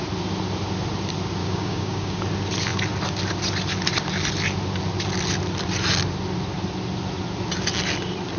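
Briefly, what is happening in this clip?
Metal hive tool prying and levering a wooden frame loose in a beehive box.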